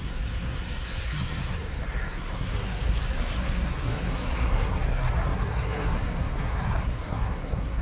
內湖區港富里, Taipei City - in the Park
Sitting in the park, Fireworks sound, Footsteps, Aircraft flying through, Traffic Sound
Please turn up the volume a little. Binaural recordings, Sony PCM D100+ Soundman OKM II
Taipei City, Taiwan, 12 April 2014